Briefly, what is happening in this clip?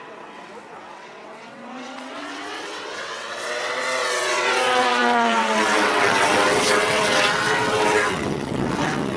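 An RC aerobatic Extra's GP 123 model engine and propeller running in flight. The pitch rises and falls with throttle and the plane's passes.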